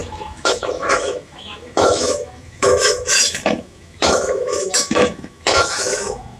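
A metal spatula scraping and clinking against a metal kadhai in short, irregular strokes as fried pakoras are lifted out of hot oil.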